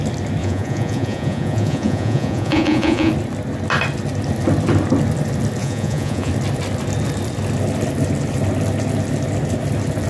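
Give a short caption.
Tomato and onion sauce simmering in a clay tajine, a steady bubbling.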